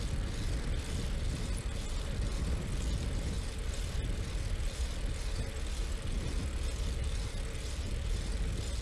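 Wind rushing over a moving bicycle-mounted action camera's microphone: a steady, loud, low rumble.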